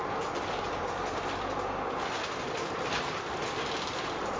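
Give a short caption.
Bristol VR double-decker bus on the move, heard from inside: steady engine and drivetrain noise with frequent rattles from the body and fittings.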